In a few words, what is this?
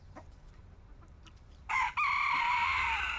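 rooster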